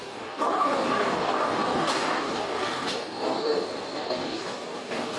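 Bowling alley din: bowling balls rumbling down the lanes, and pins crashing on other lanes. A loud clatter comes about half a second in, with further sharp crashes a few seconds later.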